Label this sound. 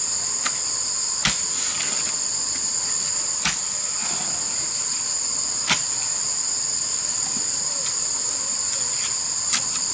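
insects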